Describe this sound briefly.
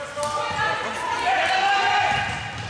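Indoor floorball game: players' calls and shouts ringing in a large sports hall over low thuds of play on the court floor.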